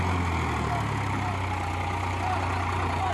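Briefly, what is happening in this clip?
New Holland 3600 tractor's diesel engine running steadily with a low hum, working under load as it pulls a trailer heavy with rocks through mud.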